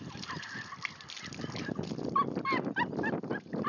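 Domestic fowl calling: a quick series of short, pitched calls that starts about two seconds in.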